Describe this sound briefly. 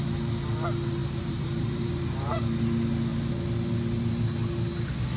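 Outdoor ambience: a steady high-pitched hiss over a low hum.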